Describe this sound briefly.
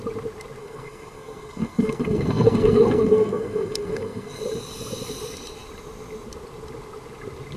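Scuba diver breathing through a regulator.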